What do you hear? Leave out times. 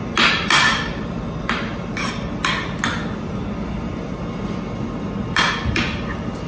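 A metal spoon clinking and tapping against a glass baking dish while mashed potato is spread and smoothed in it: irregular sharp clinks with a short ring, some in quick clusters of three or four.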